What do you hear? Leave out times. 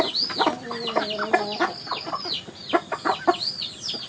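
A flock of chickens clucking and calling as they peck at feed, a dense, continuous patter of short calls and pecks.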